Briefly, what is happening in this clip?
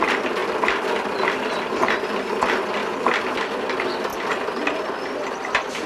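Wooden hand spinning wheel turning while wool is spun into yarn.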